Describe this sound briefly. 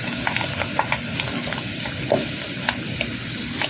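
Chunks of pork butt deep-frying in a pot of hot oil: a steady sizzle scattered with sharp pops and crackles, with a bamboo skimmer stirring through the oil and lifting pieces out.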